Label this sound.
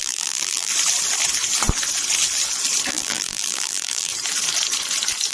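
frying food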